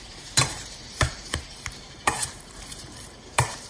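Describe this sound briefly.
A metal spoon stirring and folding a mashed tofu and potato mixture in a stainless steel bowl. It makes irregular sharp clinks and scrapes against the bowl.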